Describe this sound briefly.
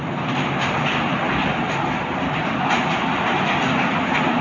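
Steel sliding-folding garage door being pulled shut, its panels rolling along the track with a steady rolling noise and light clicks.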